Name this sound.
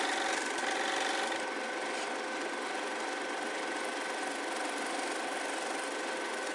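machine whirring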